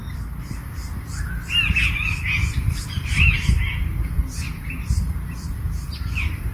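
Wild birds calling in two bouts of harsh and warbling calls, the loudest between about two and four seconds in and a shorter bout near seven seconds. Behind them run a steady low rumble and a fast, high, regular chirping pulse.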